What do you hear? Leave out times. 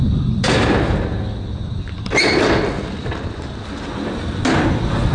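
Corrugated sheet-metal hangar doors being slid open: a steady low rumble of the moving panels.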